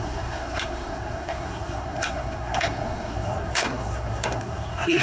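Sharp metallic clicks, one every second or so, as 7.92×57mm rounds are pressed one at a time into the magazine of a Karabiner 98k bolt-action rifle. A louder clatter of the action comes near the end.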